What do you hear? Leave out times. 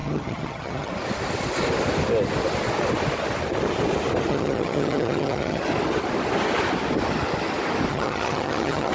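Ocean surf washing against rocks, with wind buffeting the microphone.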